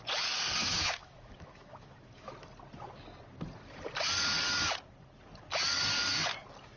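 Cordless drill running a 5/32-inch bit through a plastic kayak hull to make rivet holes: three runs of about a second each, one near the start and two in the second half, with a steady motor whine.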